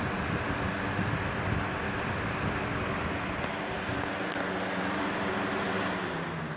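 Box fan running steadily, a low motor-and-blade hum under the rush of air, with one sharp click about four and a half seconds in. Near the end it slows down: the hum drops in pitch and the air noise fades, as a fan does when it spins down after being switched off.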